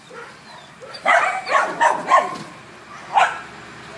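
Dog barking: four sharp barks in quick succession a little over a second in, then a single bark near the end.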